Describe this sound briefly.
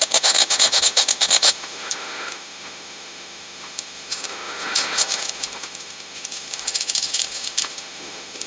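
Small hand file rasping across the peened end of a diecast toy's metal axle, filing off the axle head so the wheel can come off. Bursts of quick, short strokes, with pauses between.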